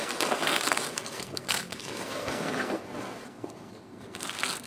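Foil trading-card pack wrappers crinkling and rustling as they are handled and moved in a pile. The crackling eases off about three seconds in and picks up again near the end.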